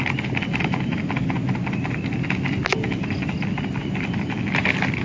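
Small kitchen knife cutting raw chilies and shallots into a small mortar bowl for sambal matah, with faint light taps and ticks; two sharp clicks in quick succession about three seconds in.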